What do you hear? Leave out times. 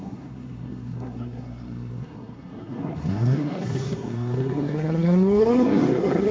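2007 Corvette C6's V8 running through Magnaflow 14335 mufflers, heard from behind the car.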